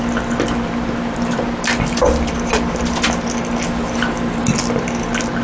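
Close-miked eating and drinking sounds: soda sipped through a straw and food chewed with the mouth full, giving scattered wet clicks and squishes, a few of them sharper about one and a half to two and a half seconds in.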